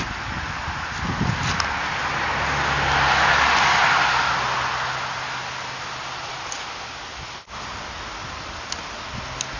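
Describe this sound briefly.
Labrador puppy chewing on a stick and scuffling in the grass.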